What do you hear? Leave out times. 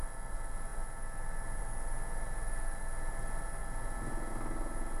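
Airbus EC130 helicopter heard from inside its cockpit, rotor turning and Safran turboshaft engine running: a steady deep rotor rumble under a high, thin turbine whine.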